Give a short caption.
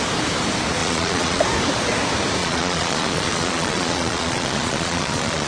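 Steady, loud rush of a swollen, muddy mountain river in flash flood, its torrent churning without letup.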